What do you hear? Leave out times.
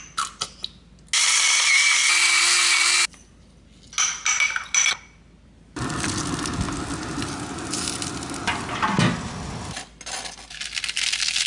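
Burger patties and onion sizzling on a grill in several short stretches that cut off sharply.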